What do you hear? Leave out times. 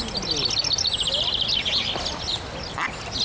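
Mallard ducklings peeping: many high-pitched peeps.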